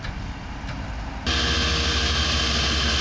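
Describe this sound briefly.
Diesel farm machinery in a series of separate takes: a tractor driving.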